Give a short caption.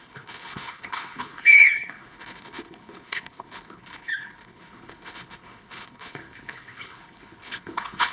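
Two Jack Russell terrier puppies playing tug-of-war over a rubber chicken toy: scuffling and light clicks.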